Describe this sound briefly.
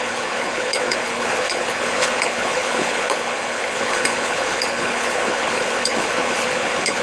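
Metal spoon clinking and scraping against a glass bowl while stirring a wet mix of grated potato and egg.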